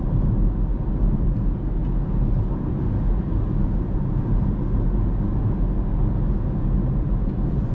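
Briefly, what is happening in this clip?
Steady low road rumble inside a Tesla electric car's cabin, from the tyres on the highway at about 45 to 50 mph.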